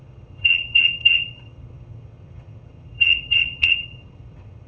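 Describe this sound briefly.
Temperature-screening kiosk sounding its alarm.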